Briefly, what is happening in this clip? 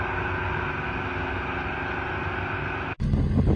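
Heavy-haul tractor's diesel engine running steadily under load while pulling an oversize trailer, a held, even drone.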